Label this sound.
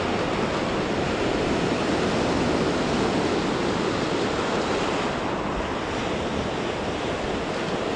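waves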